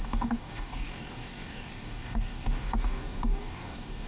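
Several sharp knocks and clicks over faint background noise, the loudest three about two and a half, three and three and a half seconds in.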